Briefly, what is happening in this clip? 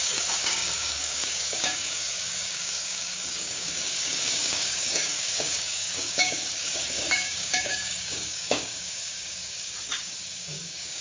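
Soaked split chana dal frying in hot oil and spices in a metal pot: a loud sizzle that starts suddenly as the wet lentils hit the oil and slowly dies down. A steel spoon scrapes and clicks against the pot as the dal is stirred.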